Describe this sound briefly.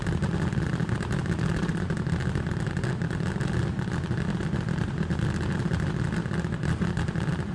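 A massed barrage of voladores (stick rockets) bursting in rapid, overlapping succession, the bangs running together into a continuous loud roar with no pause.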